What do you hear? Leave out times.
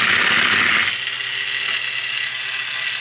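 Motor and gears of a battery-powered Tomy/Trackmaster Toby toy engine running as it pulls coaches along plastic track.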